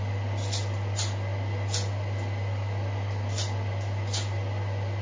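A steady low hum throughout, with about eight brief, crisp rustles and clicks from fingers handling a small tealight candle in its thin metal cup.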